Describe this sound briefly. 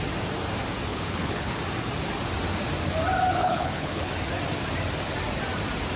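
Waterfall plunging into a narrow rock gorge: a loud, steady rush of falling water.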